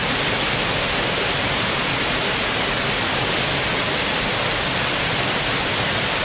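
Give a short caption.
Steady rushing of a rocky forest stream.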